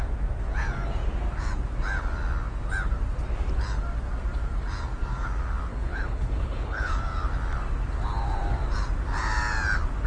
Gulls going nuts on beautiful coastal walk opposite Penryn.
Penryn, Cornwall, UK, 5 November